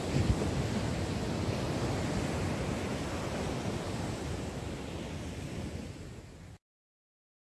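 Ocean surf breaking and washing onto a sandy beach, a steady rush that fades out and cuts to silence about six and a half seconds in.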